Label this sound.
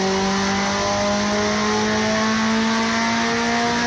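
race car engine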